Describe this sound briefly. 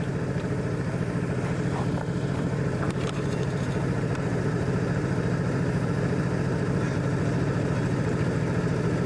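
A small engine idling steadily with a low, even hum.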